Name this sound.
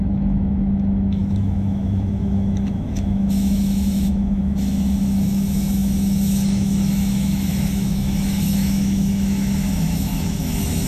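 spray gun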